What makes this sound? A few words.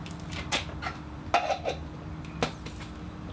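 PVC pipe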